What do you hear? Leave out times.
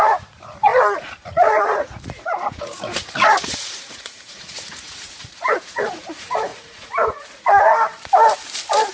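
A dog barking and yipping over and over in quick runs of short barks.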